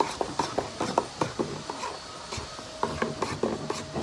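Metal spoon clinking and scraping against the inside of a small tin pail as slime is stirred: a run of irregular clicks, several a second.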